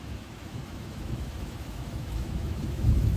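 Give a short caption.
Steady rain hiss.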